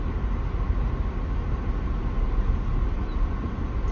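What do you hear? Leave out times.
Jet airliner engines running: a deep rumble under a steady whine, gradually fading.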